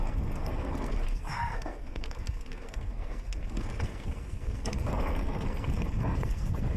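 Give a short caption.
Transition Patrol Carbon enduro mountain bike riding down a steep dirt-and-rock trail: wind noise on the camera's microphone and tyres on loose dirt, with frequent knocks and rattles from the bike over rough ground.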